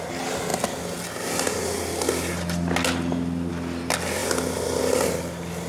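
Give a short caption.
Skateboard rolling on a concrete ramp over a steady low hum, with sharp clacks of the board and trucks striking the ramp.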